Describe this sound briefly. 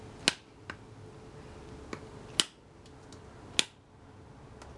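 A thin-edged W2 steel knife with a 3.5-inch blade chopping into the hard end of a pork rib bone on a wooden stump.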